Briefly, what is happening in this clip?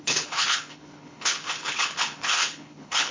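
A 2x2 Rubik's cube being turned fast in the hands: rapid plastic clicking and clacking of the layers.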